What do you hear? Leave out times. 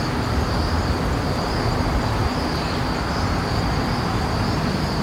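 A steady high-pitched insect trill, like a cricket's, over wind rustling the leaves of the trees.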